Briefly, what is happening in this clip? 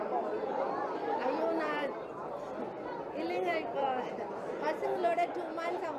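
People talking over one another: overlapping chatter of several voices.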